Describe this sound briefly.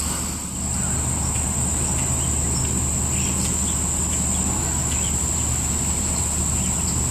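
Insects singing a steady, unbroken high-pitched trill, over a low steady hum.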